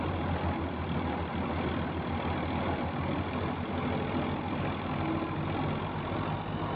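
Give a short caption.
Tractor-driven wheat thresher running steadily and loudly while wheat sheaves are fed into it, with the tractor engine working under the load.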